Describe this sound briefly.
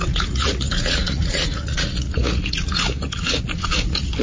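Close-miked mouth sounds of eating: steady chewing and crunching of crisp food, with many small crackling clicks.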